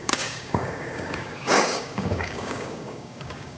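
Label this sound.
clicks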